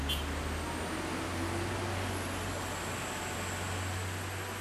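Steady low rumble of road traffic with a hiss over it.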